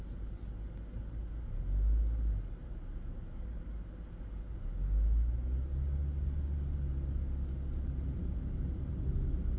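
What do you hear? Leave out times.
Steady low rumble of a car's engine and tyres on the road, heard from inside the cabin.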